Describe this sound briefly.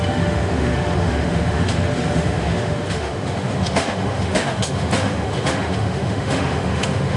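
Flat steel blade blanks cut from truck leaf springs clinking against one another as they are picked up and stacked by hand, over a steady low rumble of workshop machinery.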